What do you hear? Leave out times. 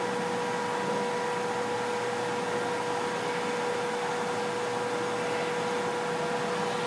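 A steady, faint electrical hum at one fixed mid pitch, with a weaker tone an octave above, over quiet room hiss.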